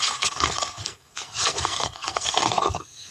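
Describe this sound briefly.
A paperboard cologne box being handled and pulled out of a cardboard carton.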